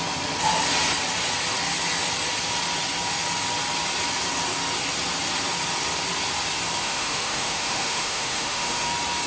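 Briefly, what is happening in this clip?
Homemade band sawmill running, its blade cutting through a teak log.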